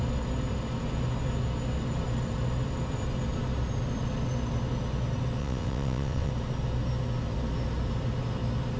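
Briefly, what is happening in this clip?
Steady low hum inside a HondaJet's cockpit on final approach, from airflow and its two GE Honda HF120 turbofans, with a faint high engine whine that slowly drops in pitch as power comes back for the landing.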